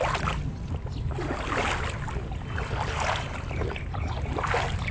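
Water sloshing in repeated surges about every second and a half, as of someone wading step by step through shallow floodwater.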